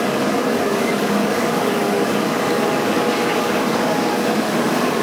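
Steady running noise of a parking tram under way: a low engine hum over road and wind noise.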